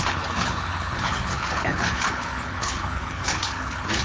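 Footsteps on rough ground and handheld camera handling noise: a few scattered short scuffs and knocks over a faint low hum.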